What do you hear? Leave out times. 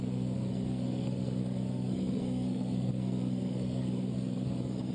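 Cessna 206's six-cylinder piston engine and propeller droning steadily in flight, heard from inside the cockpit.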